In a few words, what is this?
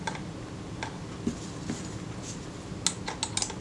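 camera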